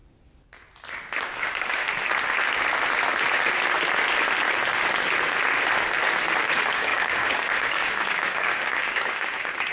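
Concert audience applauding: near silence, then clapping starts about a second in and continues dense and steady until it cuts off abruptly near the end.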